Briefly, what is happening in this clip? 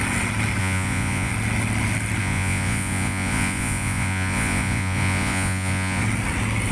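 Motorboat engine running steadily at speed with a constant low drone, and water rushing along the hull.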